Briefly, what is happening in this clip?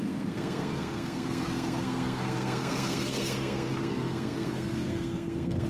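An engine running steadily with a low, even hum.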